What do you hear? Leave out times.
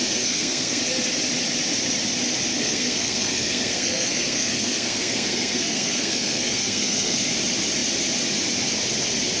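Steel wire drawing machine running: capstan drum turning and wire being pulled through the powder-lubricated die box. It makes a loud, steady running noise with a strong high hiss over a low hum.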